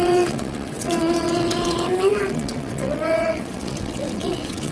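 Kitchen tap running into a stainless steel sink, water splashing over hands being rinsed. Over it, a voice holds three drawn-out sung notes without words, the second one long and rising slightly at its end.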